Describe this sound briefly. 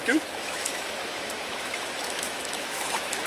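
Fishing reel's drag ratcheting as a hooked fish is played, over the steady rush of river water.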